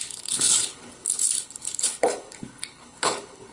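A fortune cookie being torn open by hand: a series of short crinkling, tearing sounds, about six in all, with brief pauses between.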